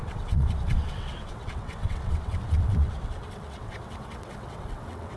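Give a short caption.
Camp knife blade shaving thin curls off a dry stick to make a feather stick: a run of short scraping strokes, with bursts of low rumble.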